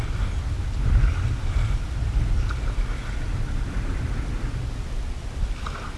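A canoe being paddled across choppy water: short splashy paddle strokes about once a second over a steady low rumble.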